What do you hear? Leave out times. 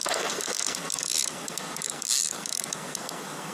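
Fly reel's click-and-pawl drag buzzing as a hooked rainbow trout runs and pulls line off.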